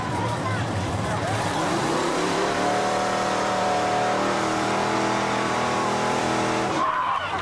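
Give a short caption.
A fire truck's engine running steadily.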